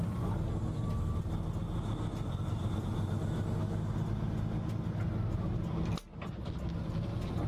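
Peterbilt 579 semi truck's diesel engine running steadily as the truck drives, heard from inside the cab as a deep drone with road noise. The sound briefly drops out about six seconds in.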